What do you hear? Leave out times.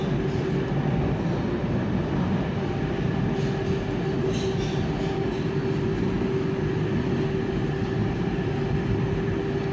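Inside an R188 subway car running through a tunnel.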